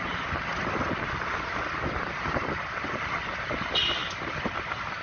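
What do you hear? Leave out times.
Ride in a three-wheeler auto-rickshaw: its small engine runs steadily under road and wind noise, with frequent small knocks and rattles from the body over the road.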